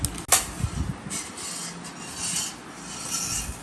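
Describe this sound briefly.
Takeaway food packaging being handled on a table: two sharp knocks.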